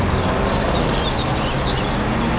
Poznan, balcony - lawnmowers race
maintenance workers racing their lawnmowers since six in the morning. drilling sound of the engines permeated the usually calm area for three straight hours.
7 June 2013, ~08:00